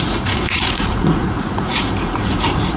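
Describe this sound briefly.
Small scissors snipping paper into a plastic bowl: irregular sharp snips over a soft rustle of paper, with a few snips louder than the rest.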